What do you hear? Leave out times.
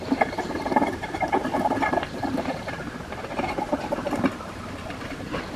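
Fingertips pressing and rubbing along a woofer's rubber surround and metal frame rim, giving soft, irregular scratching and rustling.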